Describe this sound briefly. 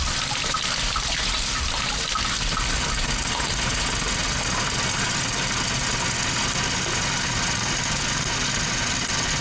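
A bathroom tap running steadily into a sink.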